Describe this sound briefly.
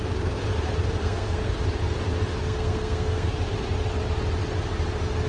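Off-road 4x4 engine running steadily at idle: a constant low rumble with a steady hum above it.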